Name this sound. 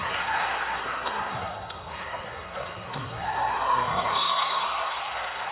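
shouting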